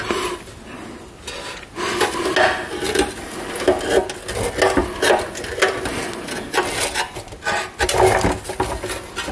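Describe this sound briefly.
A screwdriver prying and scraping at drilled-out rivets in the rusty pressed-steel dump bed of a Mighty Tonka toy dump truck, giving irregular metal clicks, taps and scrapes.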